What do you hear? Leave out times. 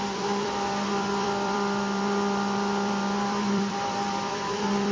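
CNC milling machine cutting a pocket with an end mill under flood coolant: a steady cutting hum with a few higher tones over the hiss of the coolant spray.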